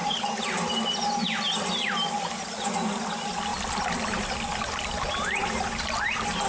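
Water trickling and splashing from a miniature hand pump as its lever is worked by hand, with a few short squeaks.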